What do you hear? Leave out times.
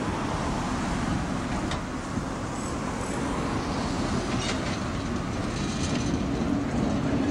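Vintage electric tram rolling slowly past on street track, its wheels running on the rails, with cars passing close by in the traffic.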